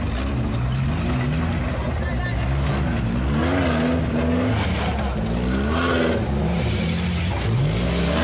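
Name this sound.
race car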